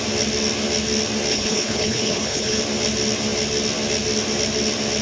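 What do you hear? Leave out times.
Dump truck's diesel engine idling steadily, heard from inside the cab, with a steady high-pitched whine above the drone.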